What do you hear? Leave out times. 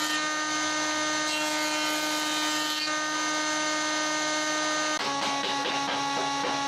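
Combination jointer-planer running with a steady humming whine, the cutterhead hissing through the wood in several short passes.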